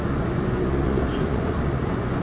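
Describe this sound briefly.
Tren Urbano metro car's motor whine sliding down in pitch as the train brakes into a station, over the rumble of wheels on rail.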